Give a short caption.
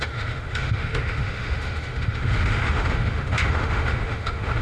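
Strong wind buffeting a helmet-mounted camera's microphone on a small boat underway, a constant low rumble mixed with the boat's running noise.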